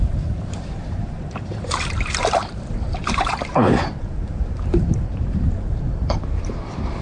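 Water splashing and trickling in two short bursts, about two seconds in and again around three and a half seconds in.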